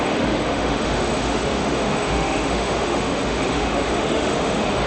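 Steady background roar of a large, busy exhibition hall: an even rumble and hiss with a faint high whine running through it.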